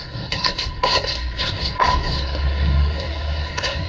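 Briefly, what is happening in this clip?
Wooden pestle pounding a dry, gritty chili-and-herb paste in a clay mortar, a run of short dull thuds.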